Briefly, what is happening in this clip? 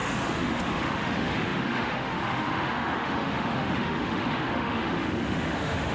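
Continuous, loud road traffic noise around an airport.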